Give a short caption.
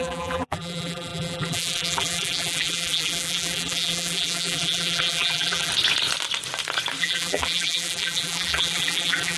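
Food frying in hot oil in a wok.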